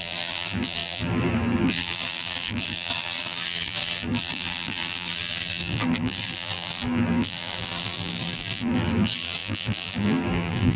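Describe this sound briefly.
Turning tool cutting into a large spalted gumbo limbo blank spinning on a wood lathe: a loud hissing scrape as the shavings come off, in a series of passes with brief breaks.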